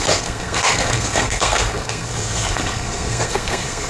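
Tarot cards being handled and drawn from the deck: a few short soft clicks and card snaps in the first two seconds, then only a faint low hum.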